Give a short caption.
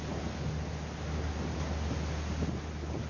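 Seawater churning and rushing white along a fishing boat's hull, over the steady low hum of the boat's engine, with wind buffeting the microphone.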